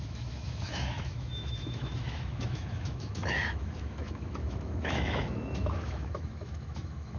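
Water splashing and sloshing around a hooked American alligator as it is hauled up against the side of an aluminium boat, in three short surges. A low steady rumble runs underneath.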